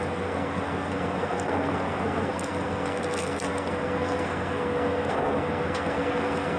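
Ship diesel engines droning steadily with a held hum, from a tugboat and a large container ship passing close, over the wash of the water.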